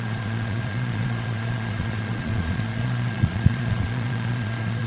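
Steady low electrical hum with a faint high-pitched whine, like a running fan. A couple of small clicks come about three and a half seconds in, as a charging cable is fitted to a power bank.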